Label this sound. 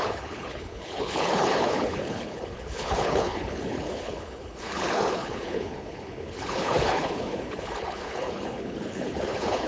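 waves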